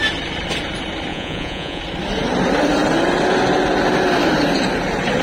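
JCB 3DX backhoe loader's diesel engine working, its revs and loudness rising about halfway through as the backhoe arm digs under hydraulic load, then easing off near the end.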